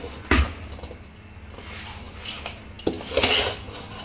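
Metal spoon clinking and scraping against a large steel pan while mixing boiled rice: a sharp clink about half a second in, a few lighter knocks, then a longer scrape about three and a half seconds in.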